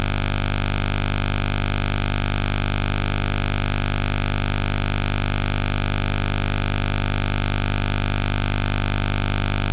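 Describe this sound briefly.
Steady low electrical hum with hiss, unchanging throughout, in place of the programme sound: the Betamax transfer of this broadcast has no soundtrack.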